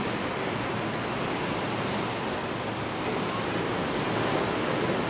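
Steady, even rush of wind on the microphone mixed with the wash of Gulf surf breaking on the beach far below.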